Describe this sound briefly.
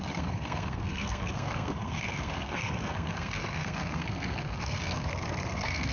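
Hard skateboard wheels rolling over coarse asphalt: a steady low rumble with scattered small clicks and rattles.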